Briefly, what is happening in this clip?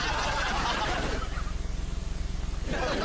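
Audience laughter, as from a sitcom laugh track.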